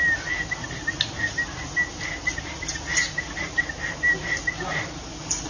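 A bird calling in a rapid run of short, high chirps at one pitch, about four or five a second, stopping about five seconds in.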